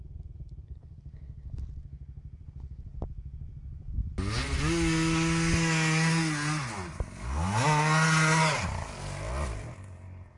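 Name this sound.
motorcycle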